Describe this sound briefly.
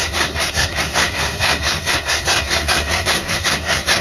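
A large sponge soaked in water and fabric softener being squeezed hard and fast, over and over, with a wet squelch of suds on each squeeze.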